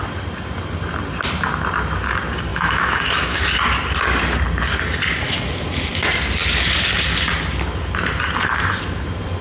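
Hands squeezing and pulling at a soft rubber squishy toy: faint, irregular crackles, clicks and crinkly rustling, busiest in the middle.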